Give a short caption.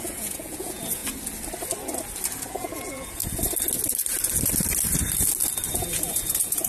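Teddy high-flyer pigeons cooing, a string of low repeated calls one after another.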